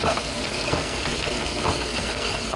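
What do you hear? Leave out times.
Crumbled rui fish roe frying in spiced oil in a nonstick pan: a steady sizzle.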